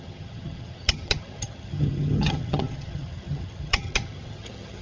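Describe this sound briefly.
Click-type torque wrench set to 115 ft-lb, tightening the lug nuts on an aluminum trailer wheel.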